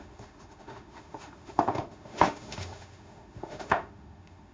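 Handling and opening the lid of a diecast model's presentation box: a few sharp knocks and scrapes, around two seconds in and again near the end.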